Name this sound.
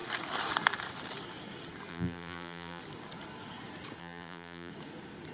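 outdoor ambience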